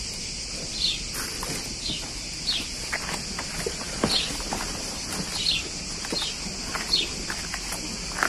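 Birds chirping outdoors, short falling chirps about once a second over a steady high hiss, with a few soft footsteps on paving.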